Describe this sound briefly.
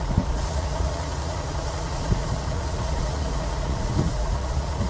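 Diesel farm engine running steadily while a grain cart's unloading auger pours wheat into a semi's grain trailer, over a steady hiss.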